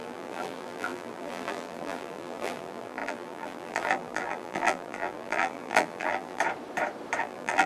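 Irregular small mechanical clicks from hand work on a carpeted cat tower during dismantling: a few at first, then about three a second from about halfway through.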